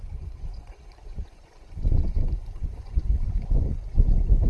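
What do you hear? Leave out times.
Wind buffeting the microphone.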